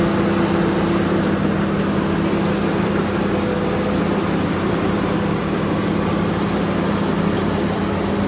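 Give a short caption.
Komatsu D68ESS crawler bulldozer's diesel engine running steadily as the machine works.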